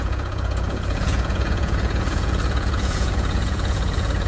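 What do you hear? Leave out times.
Tractor engine idling, a steady low-pitched running sound.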